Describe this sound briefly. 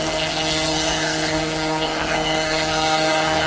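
An RC Kingfisher model seaplane's motor runs up while taxiing on the water.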